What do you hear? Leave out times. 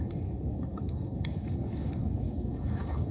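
Small clicks and handling noise as insulated spade connectors on the red and black wires are fitted onto the terminals of a 12-volt USB socket.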